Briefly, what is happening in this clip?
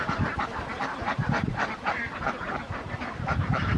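A large flock of domestic ducks quacking continuously, many birds calling over one another in a dense, rapid chatter.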